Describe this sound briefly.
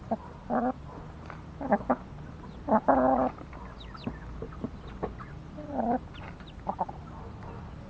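Chickens clucking while feeding: short, scattered clucks and calls.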